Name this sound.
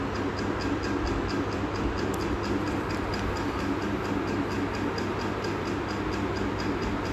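room noise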